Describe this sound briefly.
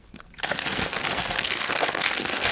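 A plastic cereal packet being crinkled and handled right at the microphone.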